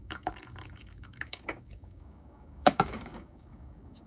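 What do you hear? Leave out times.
Kitchen handling sounds.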